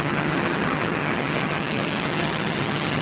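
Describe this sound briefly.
Ocean waves breaking and whitewater washing up the beach.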